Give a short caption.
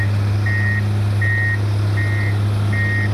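Komatsu D51EX crawler dozer's diesel engine running steadily as it backs up, its reverse alarm beeping at a steady pace and growing fainter.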